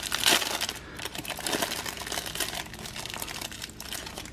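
Clear plastic wrapper of a Hostess coffee cake crinkling as it is pulled open by hand, loudest in the first second and then softer rustling.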